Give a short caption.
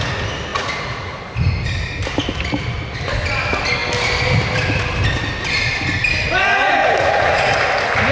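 Badminton play in a sports hall: a series of sharp racket-on-shuttlecock hits and squeaks of shoes on the court floor, with voices echoing in the background.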